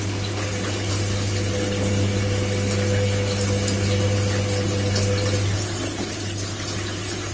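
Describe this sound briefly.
Hoover Nextra front-loading washing machine in its wash phase: water sloshing and trickling in the drum over a steady low hum.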